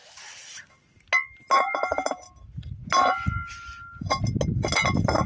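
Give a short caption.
Metal frying pan clinking and clanking against the rocks and wood of a campfire as it is set in place, with a few sharp ringing strikes.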